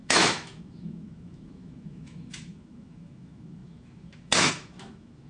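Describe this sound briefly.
Umarex Glock 19 CO2 BB pistol, non-blowback, being fired shot by shot.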